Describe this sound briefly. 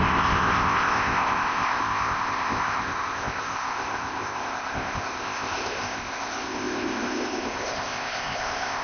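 John Deere 8450 articulated tractor's six-cylinder turbocharged diesel engine running as the tractor drives.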